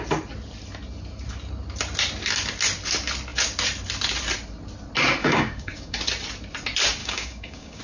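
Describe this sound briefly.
Plastic snack wrapper crinkling and crackling as it is handled and cut open with scissors, in irregular clicks and rustles with a few louder crackles.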